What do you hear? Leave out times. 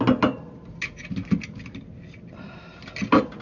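Irregular plastic clicks, knocks and rattles as a hand twists and pries at the white plastic drain pump housing of a Kenmore top-load washer, trying to pop it off.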